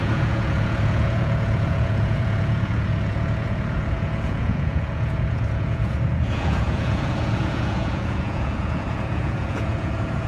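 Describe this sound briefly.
Steady mechanical rumble with a faint constant hum, like a vehicle engine running nearby.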